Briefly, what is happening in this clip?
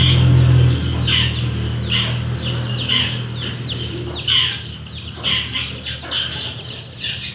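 Caged long-tailed shrike (cendet) calling.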